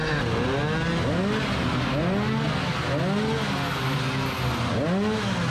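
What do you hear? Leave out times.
Several small two-stroke moped engines revved up and down again and again, their rising and falling pitches overlapping.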